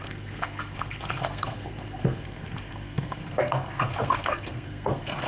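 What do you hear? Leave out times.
Tap water running into a stainless steel sink while hands swish and rinse rape greens in it, with irregular splashes and sloshing.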